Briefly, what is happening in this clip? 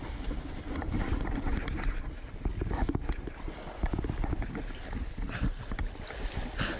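Wind buffeting the microphone over seawater washing and splashing against the rocks.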